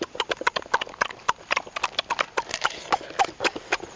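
Cooked crab being broken apart and eaten by hand: a quick, continuous run of sharp clicks and cracks from the shell and claws, several a second.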